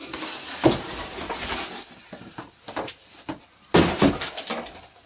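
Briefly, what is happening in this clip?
Cardboard shipping box being lifted off and set aside.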